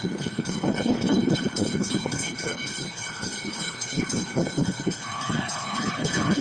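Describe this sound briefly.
Railway level-crossing bells ringing rapidly and steadily as a train approaches.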